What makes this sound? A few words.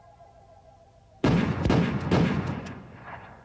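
gunshots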